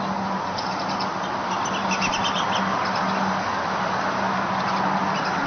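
Small songbirds giving quick, high chips and twitters in short rapid runs, loudest a little past one and a half seconds in, over a steady low hum.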